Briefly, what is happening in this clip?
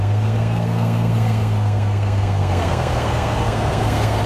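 Car engine running with tyre and road noise, heard from inside the cabin while driving slowly on a snow-covered street.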